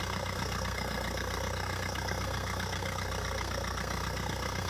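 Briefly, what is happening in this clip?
Ford Focus 2.0 TDCi's PSA DW10 four-cylinder turbo-diesel idling cold, soon after a cold start at −1°C, with a steady diesel clatter.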